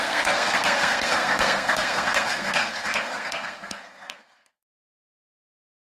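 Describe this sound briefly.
Audience applause, many hands clapping.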